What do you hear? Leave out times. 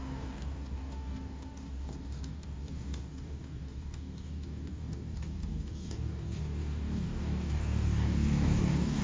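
Steady low background rumble with faint scattered clicks and rustles of hands handling wires and a small glue bottle.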